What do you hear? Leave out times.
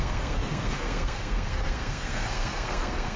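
Ice skating during a hockey game: a steady rush of wind noise on the microphone, with skate blades scraping the ice.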